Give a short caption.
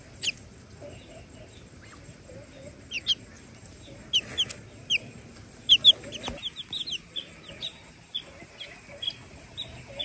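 Newly hatched chicks peeping.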